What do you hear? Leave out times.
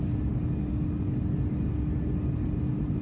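Airbus A330-200 cabin noise during the climb after takeoff: a loud, steady low rumble of the Rolls-Royce Trent 700 engines and rushing air.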